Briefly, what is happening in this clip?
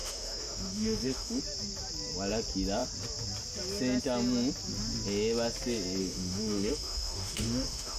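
Steady high-pitched chorus of crickets chirring at night.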